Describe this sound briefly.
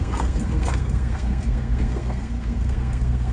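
A vehicle engine running steadily at low revs, heard from inside the cab as it creeps along a dirt trail.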